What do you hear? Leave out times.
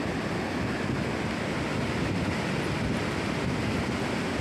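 Ocean surf breaking and washing up a flat sandy beach: a steady rush of white water. Wind buffets the microphone in low gusts.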